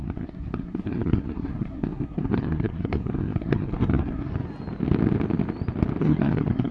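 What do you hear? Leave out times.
Aerial fireworks going off.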